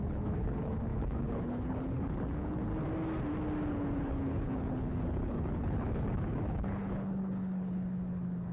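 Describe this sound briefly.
Heavy wind rush on the microphone over a Honda CBF1000's inline-four engine on the move, its note dropping, climbing to a peak and dropping again.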